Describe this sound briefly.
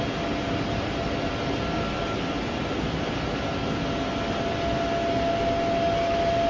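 Electric bounce-house blower running steadily, a continuous hum with rushing air, as it inflates the bounce house.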